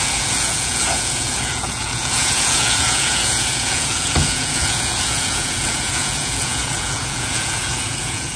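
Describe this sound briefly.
Cooked chopped collard greens sizzling in hot olive oil with sautéed garlic as they are stirred with a silicone spatula: a steady hiss that eases slowly, with a few light knocks.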